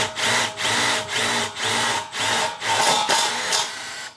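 Milwaukee M12 FID2 impact driver driving a screw into thin sheet material, running in pulses about three a second. It cuts off suddenly near the end: the screw-driving mode's auto-stop, which shuts the driver off once the screw head meets the material even with the trigger still held.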